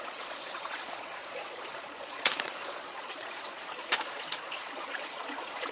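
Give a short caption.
Shallow rocky stream trickling steadily, with scattered sharp clicks and knocks from stream snails being picked out by hand and dropped into a wicker basket.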